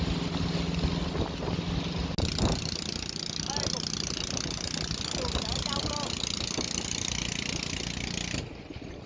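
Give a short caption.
A small boat's engine running steadily under way, with water rushing past the hull.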